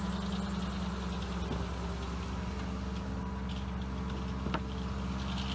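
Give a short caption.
Antique tractor engine running steadily, belt-driving a Foley Belsaw M14 circular sawmill blade that is ripping red oak into boards.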